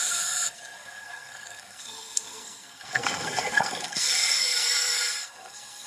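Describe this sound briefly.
Scuba regulator breathing heard underwater.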